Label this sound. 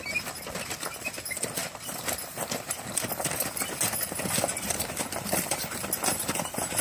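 horse hooves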